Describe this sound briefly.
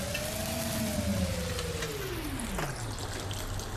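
Battered chicken pieces deep-frying in hot oil in an electric fryer, a steady bubbling sizzle.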